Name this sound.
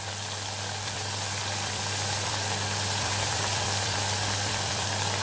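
motor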